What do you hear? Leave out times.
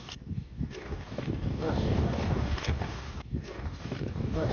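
A hooked fish splashing and thrashing at the water surface as it is played on a rod, with wind rushing over the microphone.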